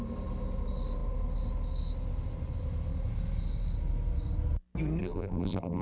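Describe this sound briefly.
Steady night chorus of insects.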